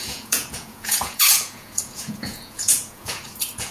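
Mouth sounds of eating with the hands: a few short, wet lip smacks and sucks as food is taken off the fingers, then chewing.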